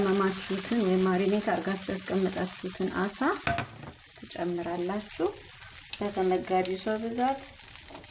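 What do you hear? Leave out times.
Hot fat sizzling in a non-stick frying pan.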